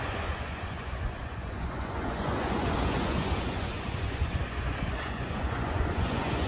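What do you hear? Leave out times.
Outdoor city street ambience.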